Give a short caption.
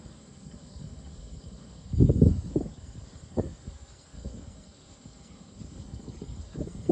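A steady, high-pitched evening insect chorus.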